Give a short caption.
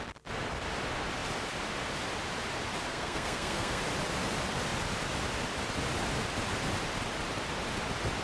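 Loud steady hiss of static on an analog FPV drone's video-link recording, cut by a few short dropouts.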